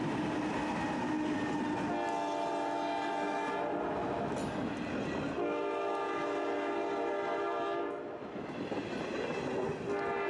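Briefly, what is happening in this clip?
CSX GE ES40DC locomotive horn sounding a series of loud blasts, one of them short.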